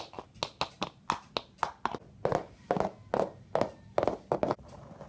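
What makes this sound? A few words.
toy horse hooves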